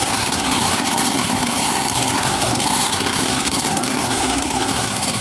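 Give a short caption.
Multi-engine modified pulling tractor at full throttle under load, its engines screaming with a wavering pitch.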